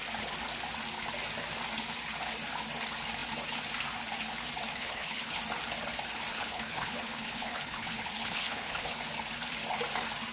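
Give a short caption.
Shower head spraying water onto a waterproofed shower floor, a steady splashing as the plugged shower pan fills for a flood test. A low steady hum runs underneath.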